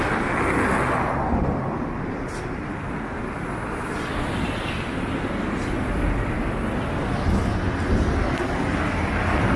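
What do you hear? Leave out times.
Steady city street traffic, with a vehicle passing close by.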